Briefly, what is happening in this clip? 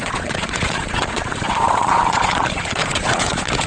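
Scattered light taps and scrapes of a hand and a small brush working wet cement on a tree-stump-shaped bonsai pot.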